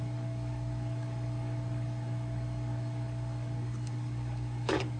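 A steady electrical hum from bench equipment, low and even, with a few fainter steady tones above it. About five seconds in comes a single short knock as a laptop logic board is set down on the bench mat.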